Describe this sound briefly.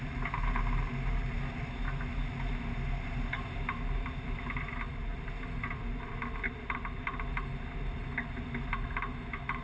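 Rushing airflow over a hang glider in flight, heard as steady wind noise on a wing-mounted camera, with frequent small ticks and rattles throughout.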